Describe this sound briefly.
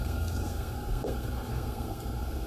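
Dry breadcrumbs being stirred and spread in a ceramic bowl: a soft, scratchy rustle over a low steady hum.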